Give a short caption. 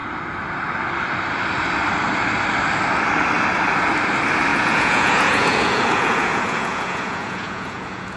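Street traffic.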